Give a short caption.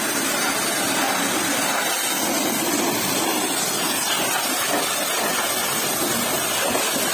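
Pressure-washer jet spraying water onto a car's painted body and rinsing off soap foam, a steady hiss.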